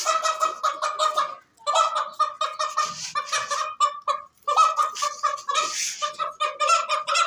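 Chukar partridge calling: a rapid, excited run of repeated clucking 'chuk' notes, in three long runs with short breaks between them.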